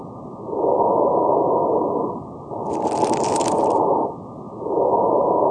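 Lung sounds heard through a stethoscope: breaths rise and fall in a slow, even rhythm, with a burst of fine, high-pitched crackling about halfway through on an in-breath. These fine crackles are an abnormal lung sound.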